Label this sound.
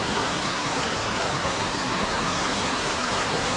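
creek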